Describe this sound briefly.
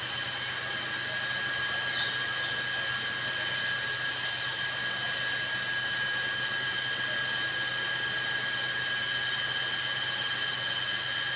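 A steady high-pitched whine over a low hum, unchanging in pitch.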